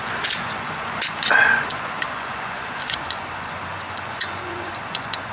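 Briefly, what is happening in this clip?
Metal hand tools clinking and clicking as pliers are handled and worked together: a string of sharp, irregular metallic clicks and short jingles.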